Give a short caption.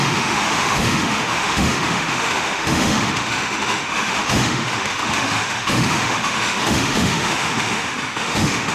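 Firecrackers going off in a long, irregular run of sharp bangs and thuds, packed closely together over a continuous din.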